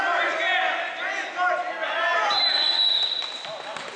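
Shouting voices over a wrestling pin, then a thump on the mat and a referee's whistle blown in one long, steady high blast of about a second and a half, signalling the fall.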